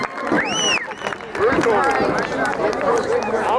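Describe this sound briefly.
Spectators on the sideline talking over one another in casual chatter.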